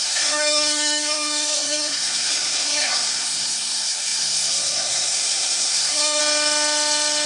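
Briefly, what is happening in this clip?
CNC router spindle whining at one steady pitch as its bit carves a relief pattern into wood, over a hiss of cutting.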